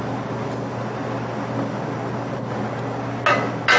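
Steady low hum of kitchen room tone, with two short clinks near the end, about half a second apart, from a metal spoon against a metal ring mold as couscous is packed in.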